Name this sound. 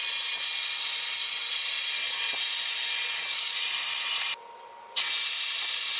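hair dryer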